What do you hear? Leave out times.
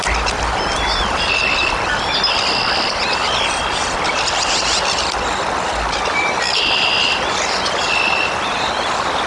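Outdoor birds calling.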